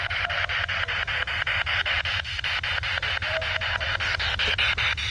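SB7 spirit box sweeping through radio stations in reverse: choppy radio static broken by rapid, evenly spaced clicks as it jumps from frequency to frequency, with a brief faint tone about two thirds of the way through.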